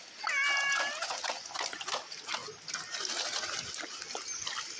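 Small splashes, drips and rustling as a mesh umbrella fish trap is handled in shallow water. About half a second in there is one brief, high-pitched squeak.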